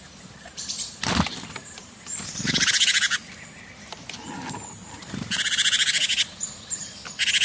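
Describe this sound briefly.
Wild floodplain-forest sounds from an unattended drop-rig recording: bird calls over a fast high ticking of insects.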